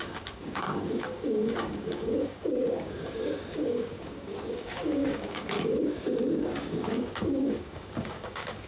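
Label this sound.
pigeon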